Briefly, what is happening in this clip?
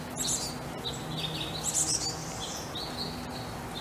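Chickadee fledgling giving short, high-pitched dee-dee calls, repeated irregularly throughout, over a low background hum.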